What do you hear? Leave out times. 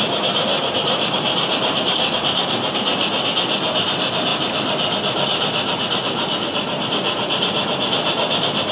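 HO-scale model train running on layout track.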